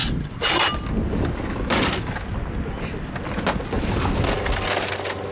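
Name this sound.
chain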